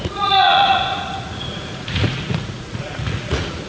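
A basketball dribbled on a hardwood gym floor, a few faint bounces in the second half.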